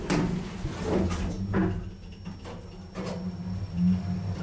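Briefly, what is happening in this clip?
KONE passenger elevator.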